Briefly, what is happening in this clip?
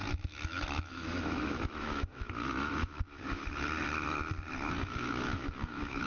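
Racing ATV engine running hard at high revs, the throttle chopped and reopened again and again, with frequent brief dips in loudness.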